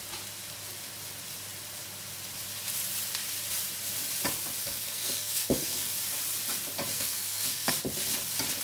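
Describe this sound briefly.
Shredded cabbage and carrots sizzling in a hot wok while being stir-fried, the metal ladle scraping and clacking against the pan at irregular intervals.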